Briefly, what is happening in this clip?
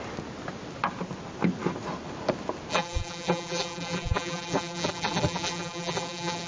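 Scattered, irregular light clicks and taps over a steady hiss: handling noise from a hand holding a clamp meter.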